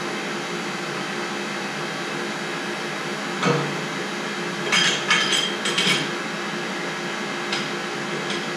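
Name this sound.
tube bender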